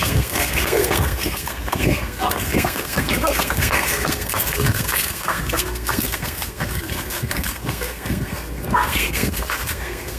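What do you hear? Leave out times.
Footsteps on a hard floor mixed with the knocks and rubbing of a hand-held phone, an irregular run of soft clicks and thumps while walking.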